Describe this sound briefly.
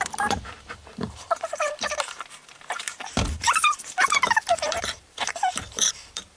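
Repeated short squeaks, gliding up and down in pitch, from a metal spoon working a wet mix of PVA glue and washing soda against a porcelain bowl, with a few dull knocks.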